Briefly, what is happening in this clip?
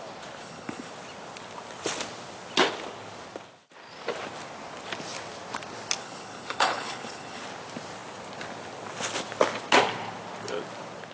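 A baseball smacking into leather gloves during a bullpen session, pitches popping into the catcher's mitt and return throws being caught.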